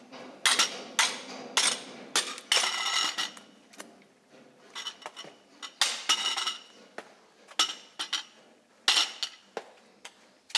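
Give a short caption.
Handling noise of a camera being fitted onto a metal tripod: a string of irregular metallic clicks, knocks and clinks, some ringing briefly.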